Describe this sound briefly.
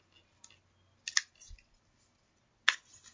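Handling noise from hands moving plush toys and a small media player.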